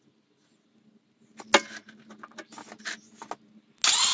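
Several knocks and a light clatter of metal parts being handled. Then, about four seconds in, a loud steady motor whine starts suddenly: the rebuilt Rover V8 being spun over on its starter motor to prime the oil system and fill the hydraulic tappets with oil.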